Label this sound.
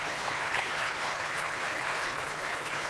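applause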